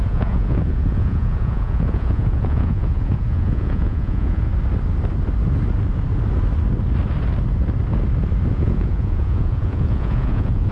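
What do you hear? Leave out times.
Heavy wind buffeting on the microphone of a moving motorcycle.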